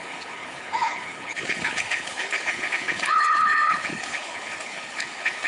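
Mallard ducks quacking in a quick series as they scuffle on a pond, with one louder drawn-out call about three seconds in.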